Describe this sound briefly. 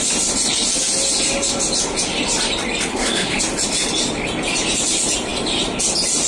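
Budgerigars chattering: a continuous run of quick high chirps and squawks.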